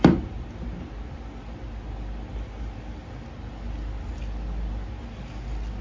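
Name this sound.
bowl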